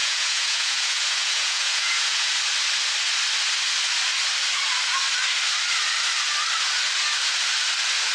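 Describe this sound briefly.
Large park fountain jet spraying and splashing into its basin: a steady, even rushing hiss.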